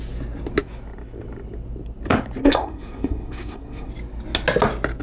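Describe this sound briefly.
Black walnut dice tower's wooden sleeve handled and worked loose.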